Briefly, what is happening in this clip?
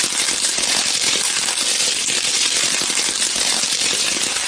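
Beetle sound: a dense, continuous high crackle of rapid fine clicks.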